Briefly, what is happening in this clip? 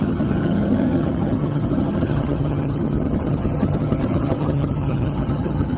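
Dirt bike engine running at low trail speed.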